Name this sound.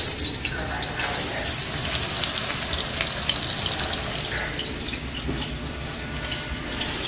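frying oil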